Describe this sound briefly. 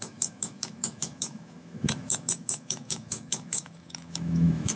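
Hand hammer striking red-hot steel from a bearing ring on a steel block anvil.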